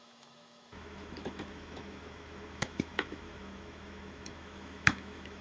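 Computer keyboard keys clicking in a handful of irregular keystrokes as code is typed, with one sharper click near the end. A low steady hum of room noise comes in about a second in.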